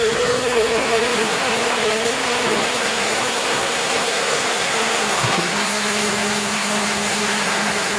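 Hydraulic power unit of a 170-ton multi-opening laminating press running under a steady hiss, its pump giving a steady whine while the platens rise. About five and a half seconds in, as the press closes fully and comes up to tonnage, the whine drops abruptly to a lower steady tone.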